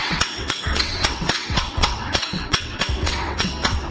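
Rapid, even metal taps with a short ring, about four a second, from the rear axle being knocked out of the motorcycle's wheel hub.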